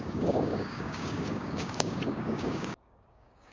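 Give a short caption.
Close scraping and rustling of footsteps through dry leaf litter and undergrowth.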